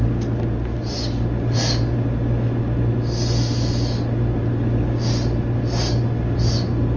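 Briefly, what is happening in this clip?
A martial arts student's sharp, hissing exhalations through the mouth and nose, pushed out with each block.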